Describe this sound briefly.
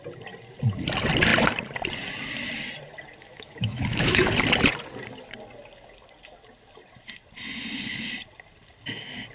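Scuba diver's breathing through a regulator underwater.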